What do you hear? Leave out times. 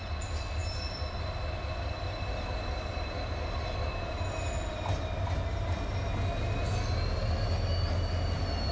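WDP4D diesel-electric locomotive (EMD 16-cylinder two-stroke engine) approaching slowly.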